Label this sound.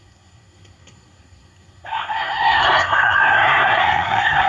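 animal call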